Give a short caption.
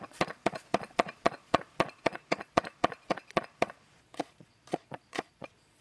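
Cleaver on a wooden chopping board.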